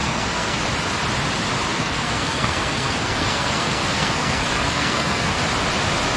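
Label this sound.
rushing water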